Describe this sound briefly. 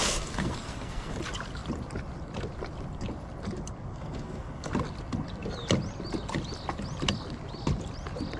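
Small waves lapping and slapping against the hull of a small fishing boat.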